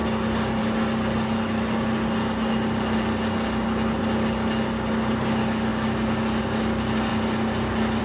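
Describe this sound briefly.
Plastic film agglomerator running as waste PP and PE film is fed into its drum: a steady, loud machine hum with one strong low tone over an even rushing noise.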